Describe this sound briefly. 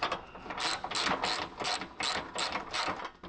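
Hand ratchet clicking rapidly as it drives a T45 Torx bolt into a bracket, in several long runs with short pauses between them.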